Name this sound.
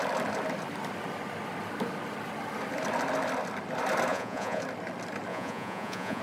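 sewing machine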